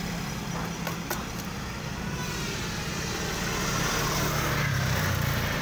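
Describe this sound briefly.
Passing road traffic.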